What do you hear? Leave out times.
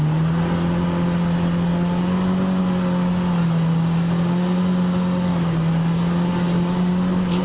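Polaris RZR Pro R's 2.0-litre four-cylinder engine running at a steady cruise while driving.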